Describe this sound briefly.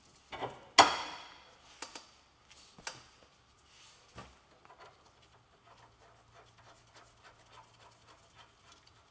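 Scattered knocks and clicks of metal tools and parts being handled at a car's front steering knuckle.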